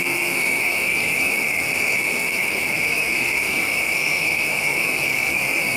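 Chorus of insects calling outdoors at dusk, a steady high-pitched buzz that holds at one pitch without a break.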